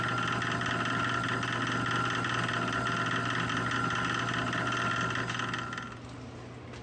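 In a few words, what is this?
wood lathe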